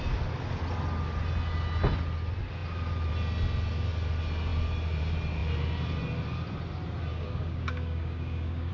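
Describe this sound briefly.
Volvo tracked excavator's diesel engine running steadily under load, with a wavering whine from the hydraulics as the boom lifts and the bucket swings a load of dirt.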